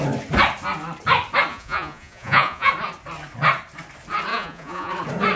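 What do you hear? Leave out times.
Siberian huskies, adult females and a two-month-old puppy, barking and yipping in many short, repeated calls as they scuffle, the adults scolding an unruly pup that fights back.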